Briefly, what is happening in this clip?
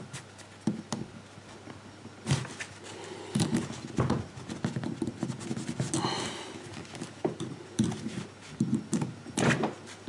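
Scattered small metallic clicks and taps of needle-nose pliers and bent wire against the steel layers of a laminated padlock as it is handled and taken apart.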